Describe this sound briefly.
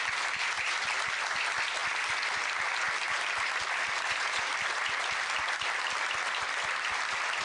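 Audience giving a standing ovation.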